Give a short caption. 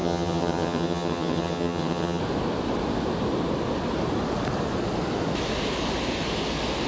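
Water pouring over a low-head dam spillway: a steady rushing.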